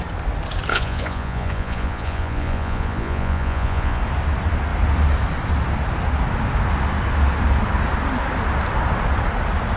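Insects trilling steadily at one high pitch over a low rumble, with a single click about half a second in.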